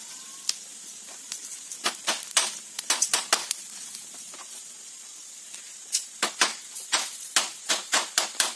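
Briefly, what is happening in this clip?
Hammer knocking split-bamboo slats down onto their bamboo joists.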